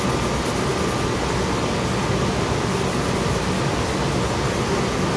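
Steady low hiss and hum of background room noise, even throughout with no distinct sounds standing out.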